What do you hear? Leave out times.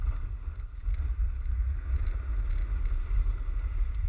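Wind buffeting an action camera's microphone during a snowboard run.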